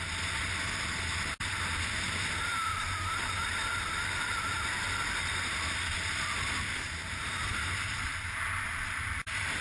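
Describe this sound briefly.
Wind rushing over the microphone with a steady hiss during a snow-kite ski run, with a deep rumble underneath.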